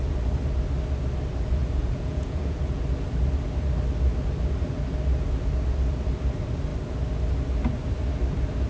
Ben Champion 001 EmptyDormRoom
Empty Dorm Room
Empty, Room